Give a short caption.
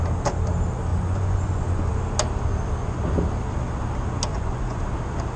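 A steady low hum.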